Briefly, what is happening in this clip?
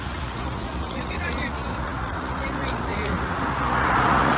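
Steady low engine rumble of road traffic.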